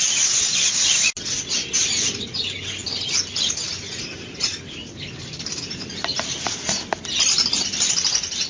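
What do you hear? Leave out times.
Many small birds chirping together in a dense, high-pitched chatter that thins out and swells again.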